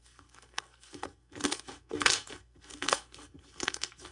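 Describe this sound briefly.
Thick slime being handled.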